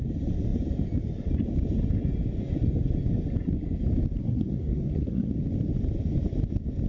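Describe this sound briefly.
Outboard motor running with the boat under way, mixed with a steady rush of wind and water at the stern.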